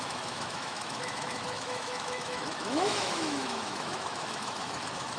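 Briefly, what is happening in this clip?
Motorcycle engines running in a group ride.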